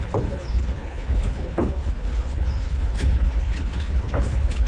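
Hoof knife paring the sole of a donkey's hoof: a few short, separate scraping cuts, with a low steady rumble underneath and a couple of faint bird chirps.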